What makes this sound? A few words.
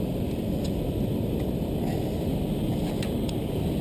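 ambient noise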